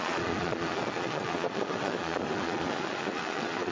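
Steady rushing noise inside a moving Mercedes G-Wagon's cabin: the air-conditioning blower running hard, mixed with road and tyre noise.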